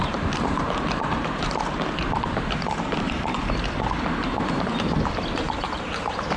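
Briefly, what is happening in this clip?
Hooves of two horses walking on asphalt pavement.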